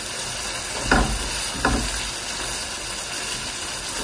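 Beef cubes, onion and red peppers sizzling as they fry in a pot, stirred with a spatula, with two brief strokes of the spatula against the pot about a second and two seconds in.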